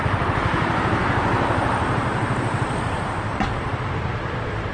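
City street traffic noise: a vehicle passing, its sound fading over a few seconds, with a single sharp click about three and a half seconds in.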